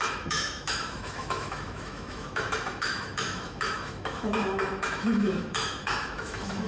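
Metal spoon stirring in a stainless steel pot, clinking and scraping against its sides in irregular short knocks.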